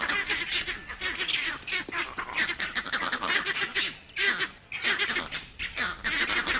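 A troop of vervet monkeys calling: many rapid, overlapping shrill calls, with a short lull about four seconds in.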